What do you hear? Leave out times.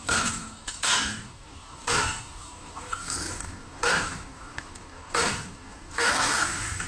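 A bamboo culm being chopped with a blade.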